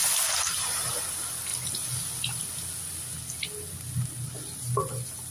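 Tamarind water poured into a hot pan of fried shallots, tomato and spice powder: a sudden loud hiss as it hits, easing gradually into a softer sizzle, with a few small pops.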